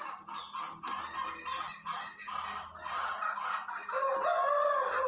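Chickens clucking continuously, with a rooster crowing near the end.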